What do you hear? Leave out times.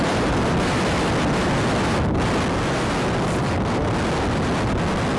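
Gale-force wind blowing hard across the microphone, loud and unbroken, over big surf breaking on a rock shelf.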